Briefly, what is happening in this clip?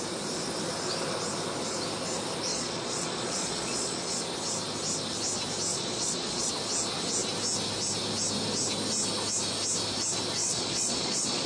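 High-pitched insect chorus.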